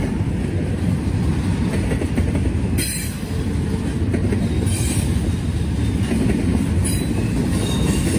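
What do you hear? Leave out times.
Long intermodal freight train of double-stack well cars rolling past: a steady rumble of wheels on rail, with faint, brief squeals from the wheels now and then.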